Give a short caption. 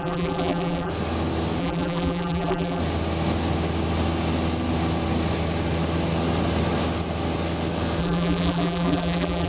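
Cessna 172 Skyhawk's piston engine and propeller droning steadily in flight, heard from inside the cabin.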